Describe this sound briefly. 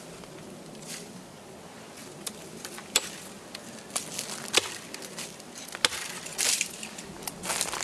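Pine boughs being snapped and torn off a tree by hand: irregular sharp cracks of breaking twigs coming in clusters, with needles rustling between them.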